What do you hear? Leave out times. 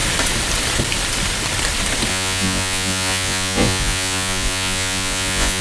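Steady rain hiss with scattered soft drips and taps, from a recorded rain ambience.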